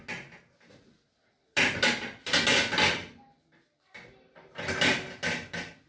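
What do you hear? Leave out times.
Repeated bursts of kitchen cleaning noise: a gas stove's glass lid and hob being wiped and its parts handled, with rubbing and knocks.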